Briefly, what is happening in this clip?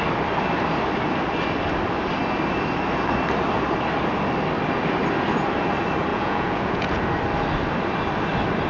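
Boeing 757 jet engines at takeoff power during the takeoff roll and lift-off.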